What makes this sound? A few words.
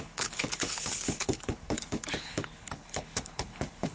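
ice scraper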